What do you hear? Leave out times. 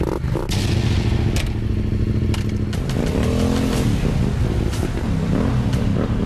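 Yamaha Ténéré 700 parallel-twin motorcycle engine running and being revved.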